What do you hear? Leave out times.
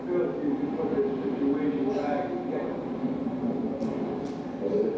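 Indistinct voices on a home camcorder recording made during Hurricane Katrina, over a steady rush of storm wind, played back through a hall's loudspeakers.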